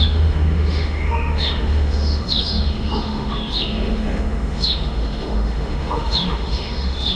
sunday afternoon street ambience, recorded from the balcony of Babica house